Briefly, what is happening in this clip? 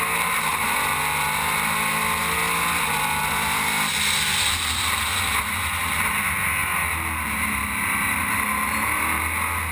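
Aquila CR1 race car's engine heard from an onboard camera at racing speed, its pitch climbing and dropping over and over as it accelerates, changes gear and slows for corners, over heavy wind noise on the microphone.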